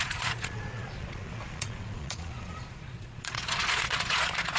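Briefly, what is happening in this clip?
Sharp knocks of a bolo knife chopping the tips off horn snails on a wooden block, and snail shells clattering in a metal bowl.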